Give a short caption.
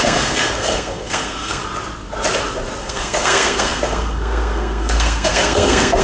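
A barefoot person moving on foam puzzle mats: feet stepping and thudding.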